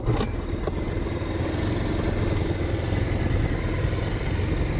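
Small outboard motor on an inflatable dinghy starting up, with a few sharp knocks as it catches, then running steadily. It grows louder over the first second or two as the boat gets under way.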